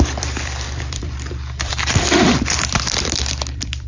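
Clear plastic film on a diamond painting canvas crinkling as the canvas is handled and lifted, with a louder stretch of crackling about halfway through.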